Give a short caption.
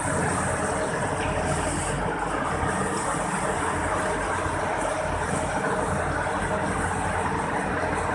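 Steady running noise of a cow shed's cooling system: electric fans humming with a faint steady tone while water sprinklers spray over the stalls.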